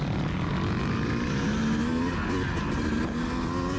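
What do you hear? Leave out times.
Motocross dirt bike engine running and revving, its pitch rising and falling as the bike rides, over a steady rush of low noise.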